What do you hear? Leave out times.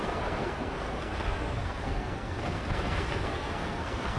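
Wind buffeting the microphone over harbour waves washing against a rock breakwater.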